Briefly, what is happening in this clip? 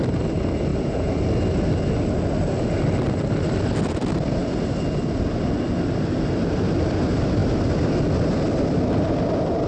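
Steady drone of a jump plane's engine and propeller heard from inside the cabin.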